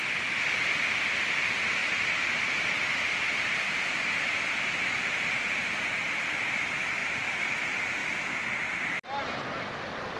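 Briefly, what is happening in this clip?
Muddy floodwater and debris rushing across a mountain road: a loud, steady rush of water.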